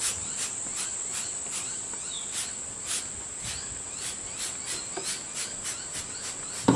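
Insects chirping steadily, about three chirps a second. A brief louder sound comes about six and a half seconds in.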